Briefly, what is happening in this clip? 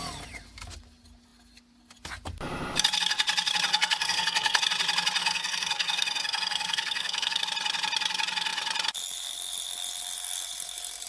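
A bowl gouge cutting the inside of a spinning bowl on a wood lathe, through wood and epoxy resin fill, with a steady hiss of cutting.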